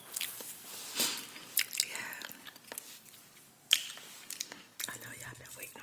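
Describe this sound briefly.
Close-miked mouth sounds of a person chewing a mouthful of instant cup noodles: wet smacks and sharp clicks, irregular and continuing throughout.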